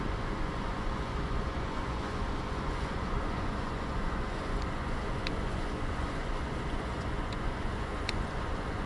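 Steady wind noise on the microphone on the open deck of a ferry under way, over the ship's constant low machinery rumble with a faint steady hum. A couple of faint ticks in the second half.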